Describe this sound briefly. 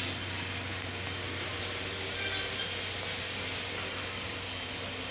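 Hurco VMX-42 vertical machining center running: a steady low hum with a thin high whine over it, and a few faint clicks.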